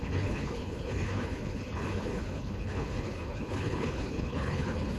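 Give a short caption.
Empty covered grain hopper cars of a freight train rolling past: a steady rumble of steel wheels on rail, with a regular clickety-clack as the wheels pass over the rail joints.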